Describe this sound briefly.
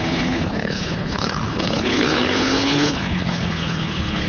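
Dirt bike engines revving through wheelies.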